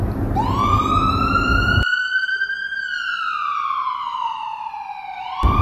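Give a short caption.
Emergency vehicle siren wailing.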